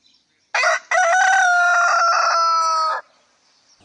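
Rooster crowing: a short first note, then one long held note that falls slightly in pitch and cuts off suddenly.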